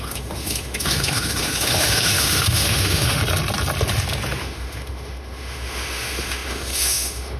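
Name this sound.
sponge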